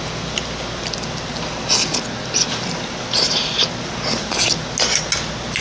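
Close-miked eating sounds: chewing mouthfuls of mala tteokbokki with wide glass noodles. Short wet bursts are interspersed with several sharp clicks, the loudest about five and a half seconds in.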